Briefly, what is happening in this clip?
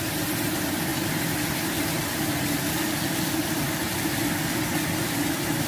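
Chicken pieces sizzling in a nonstick frying pan as they are stir-fried and turned with chopsticks. A steady low hum runs underneath, with a few faint clicks.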